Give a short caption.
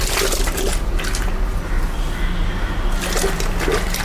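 Hands dunking and pressing soaked cloth floor mats down into soapy water in a plastic tub: irregular sloshing and splashing.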